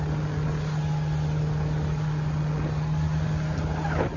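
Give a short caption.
Motorboat engine running steadily at speed, a constant low hum over a hiss of wind and water.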